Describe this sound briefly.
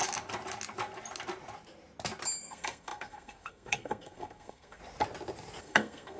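Ratchet wrench clicking in fast runs, with short pauses, as it undoes the bolts on an exhaust clamp.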